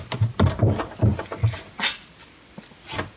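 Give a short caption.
Fingers rubbing and scraping plastic burrs off a freshly drilled hole in the wall of a plastic Brute trash can: a run of short, irregular scratchy rubs.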